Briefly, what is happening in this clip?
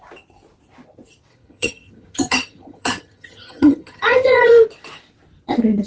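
Metal spoon and fork scraping and clinking against a plate as food is scooped up.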